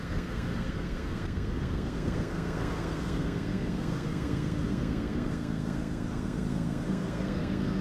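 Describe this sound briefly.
Honda CBR1000RR's inline-four engine running steadily at highway cruising speed, heard from the bike itself over loud wind and road rush.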